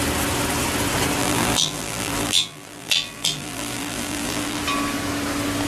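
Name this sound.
wok cooking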